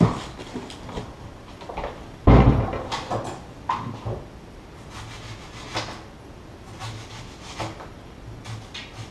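Chef's knife cutting an onion on a cutting board: scattered knocks and taps of the blade meeting the board, with one heavy thump about two and a half seconds in.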